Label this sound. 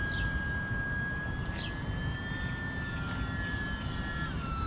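RC airplane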